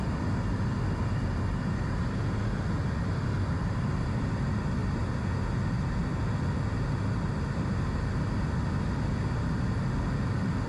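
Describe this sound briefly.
Steady cabin noise inside an Airbus A220 in flight: the drone of its Pratt & Whitney PW1500G geared turbofan engines and rushing airflow, heaviest in the low range, with a faint steady hum above it.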